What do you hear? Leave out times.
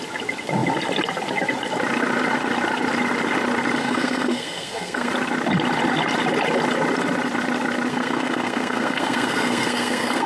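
Underwater recording.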